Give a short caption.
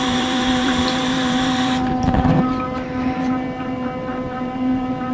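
Electric sonic toothbrush buzzing steadily while brushing teeth, an even low hum with overtones.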